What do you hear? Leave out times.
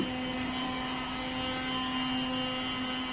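A machine running steadily in the background, a constant buzzing hum. A few faint clicks from hand work on the saw's small parts.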